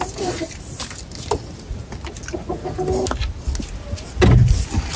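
A few faint, short calls from farm animals, then one loud, sharp knock about four and a half seconds in, likely a wooden board being handled at the pen.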